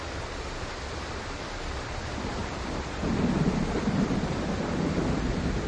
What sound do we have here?
Chuva e natureza
Som da chuva na floresta, trovões e pássaros cantando.
birds, forest, nature